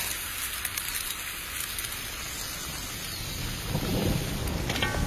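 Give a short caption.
Oil sizzling in a large cast-iron kazan over a wood fire, with scattered sharp crackles and the scrape of stirring in the pan.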